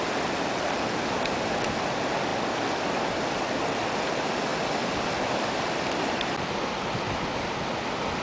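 Fast river water rushing over rocks and rapids below a weir, a steady, even rush. A brief low thump comes near the end.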